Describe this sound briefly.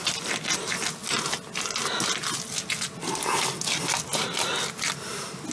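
A spoon stirring and scraping through thick, stiff corn mash in a metal pot, a run of irregular scraping clicks. The mash is still stiff, with freshly added barley malt only starting to thin it.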